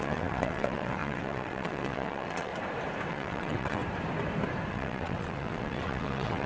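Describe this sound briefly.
Ride-on miniature railway train running, heard from an open passenger car.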